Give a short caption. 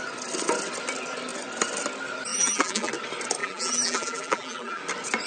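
Kitchen knife cutting raw chicken breast on a stainless steel plate: soft clicks and scrapes of the blade against the metal.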